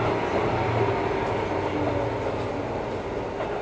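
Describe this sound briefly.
Inside a KiHa 11 diesel railcar running on the line: the engine and drive run steadily under power with a set of steady droning tones over the rolling noise.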